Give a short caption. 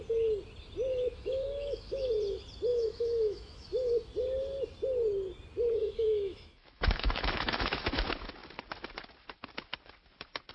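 Pigeon sounds: faint high chirping with two louder bursts of chirps.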